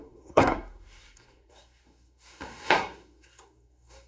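Wooden boards being handled and set down on a plywood shop table: two sharp knocks in the first second, two more about two and a half seconds in, with light rubbing of wood between.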